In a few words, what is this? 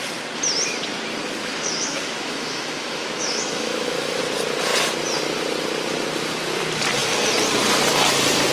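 bird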